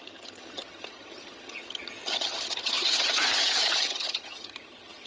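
Thin plastic carry bag rustling and crinkling as it is handled and steamed rice-flour dough is put into it, loudest for a second or two in the middle.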